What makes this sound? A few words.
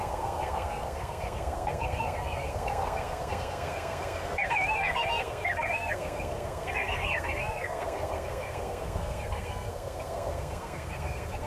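bird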